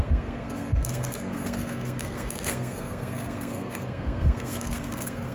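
Foil trading-card packs being picked up and handled, crinkling, with a few dull thumps against the table; the loudest thump comes about half a second in.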